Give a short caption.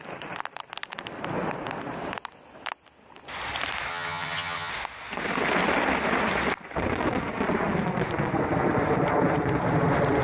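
Thunderstorm.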